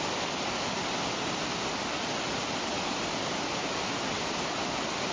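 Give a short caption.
The Devil's Throat (Garganta del Diablo) of Iguazu Falls, a U-shaped chasm of cascades some 82 metres high: a loud, steady roar of falling water, heard from directly above the falls.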